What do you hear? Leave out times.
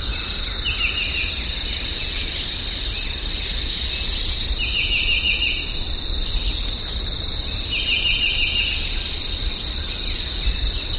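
Insects in a steady high-pitched chorus.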